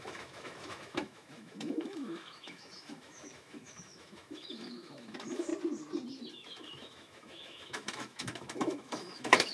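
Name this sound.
pigeon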